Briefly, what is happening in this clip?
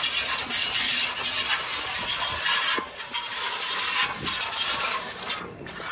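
Water spraying from a nozzle onto the solar water heater's metal parts as they are rinsed clean.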